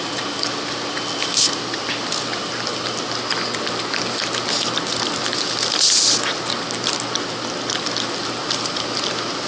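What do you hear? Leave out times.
Tabby cat eating tuna from the can: faint chewing and licking with many small clicks, and a few short, louder bursts of noise.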